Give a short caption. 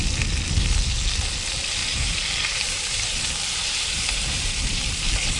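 Lamb chops and diced potatoes sizzling in a frying pan, a steady hiss of frying, with light clicks of metal tongs moving the food against the pan.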